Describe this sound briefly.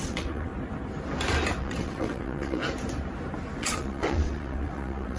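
A folding black fabric softbox and its frame being handled and opened out: rustling with a few sharp clicks and knocks.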